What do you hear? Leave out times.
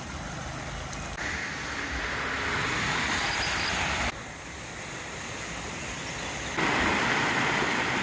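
Floodwater rushing over a street, a steady noise of running water that jumps in level at several abrupt cuts between short shots.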